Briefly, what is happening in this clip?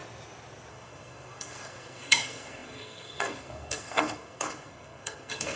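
A spoon scraping and knocking against an aluminium karahi as raw beef chunks are stirred into fried spice paste (masala). There are irregular knocks, some with a brief metallic ring, over a steady low sizzle.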